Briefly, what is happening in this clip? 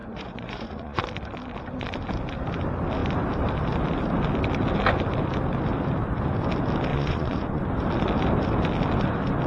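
Riding noise from a bicycle in motion: wind on the microphone and road rumble from the tyres, with a few sharp clicks.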